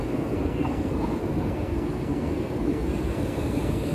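Steady wind rumbling over the microphone on an open ship's deck, a dense low rush with no clear pitch.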